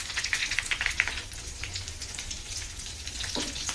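Batter-coated stuffed chilies deep-frying in hot oil in a pan: a dense, irregular crackling sizzle.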